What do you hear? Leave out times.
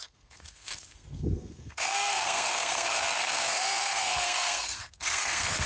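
Saker Mini 4-inch cordless electric chainsaw cutting through the stems of a small tree, run in several bursts with brief stops between. Its motor whine sags in pitch and recovers as the chain cuts through the wood.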